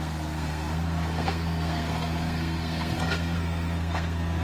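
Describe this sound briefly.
Compact track loader's diesel engine running under load, its pitch rising and falling a little as it works.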